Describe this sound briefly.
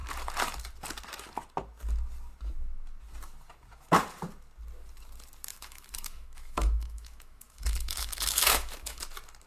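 Wrappers of 2014-15 Upper Deck Series 1 hockey card packs being torn open and crinkled by hand, in short irregular rasps, with dull handling bumps.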